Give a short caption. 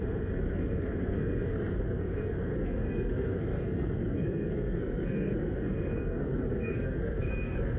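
Loud, steady drone of a jump plane's engine and propeller heard from inside the cabin, with wind rushing in through the open door.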